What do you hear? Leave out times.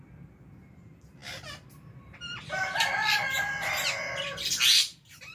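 Lovebirds chirping and chattering in rapid high-pitched bursts.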